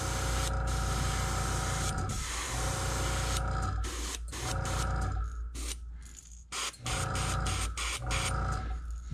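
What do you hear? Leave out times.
Airbrush spraying paint onto a crankbait lure.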